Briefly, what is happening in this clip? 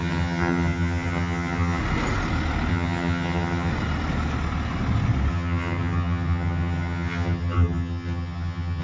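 Heavy truck's diesel engine running as the long low-loader trailer moves, with a few clunks and rattles from the rig.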